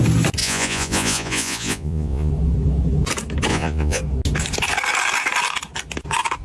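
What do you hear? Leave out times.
Packaged goods being handled and restocked into a storage cabinet and plastic drawer organizers: wrappers and cardboard rustling and crinkling, broken by many small clicks, knocks and scrapes as items are tipped out and set in place.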